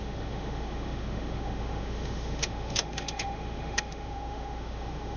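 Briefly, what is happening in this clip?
Steady low rumble of wind on the microphone.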